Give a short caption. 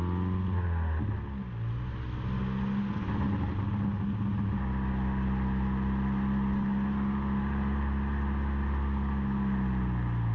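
Exhaust note at the tailpipe of a Chevy Sonic RS 1.4-litre turbocharged four-cylinder with the muffler deleted (stock resonator and tip kept), driven at low speed.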